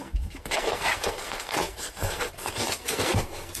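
Handling noise from a microphone, its cable and a metal shock mount being picked up and turned over: irregular rustles, small clicks and light knocks.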